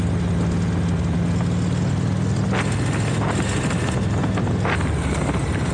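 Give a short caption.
1992 Harley-Davidson Heritage Softail Classic's air-cooled 1340 cc Evolution V-twin running steadily under way.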